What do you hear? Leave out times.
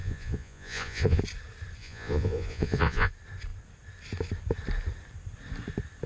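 Irregular footsteps of riding boots scuffing and crunching over rock and dry leaves on a steep climb, with the dirt bike's engine silent.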